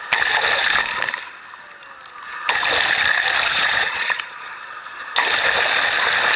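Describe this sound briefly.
Steady splashing and trickling water.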